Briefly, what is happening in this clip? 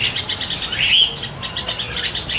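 Songbirds chirping: many short, sharp, high notes coming irregularly, over a steady high-pitched buzz.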